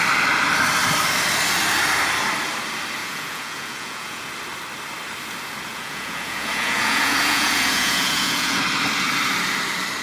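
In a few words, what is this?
vehicle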